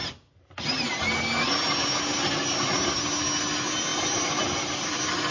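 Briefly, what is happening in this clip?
Cordless drill running a hole saw up through the bottom of a wall cabinet: a steady motor whine whose pitch sags each time the saw bites.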